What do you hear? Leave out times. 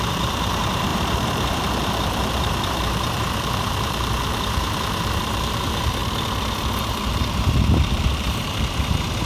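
Scania G450 Euro 6 tractor unit's 13-litre straight-six diesel idling steadily, with a few brief thumps.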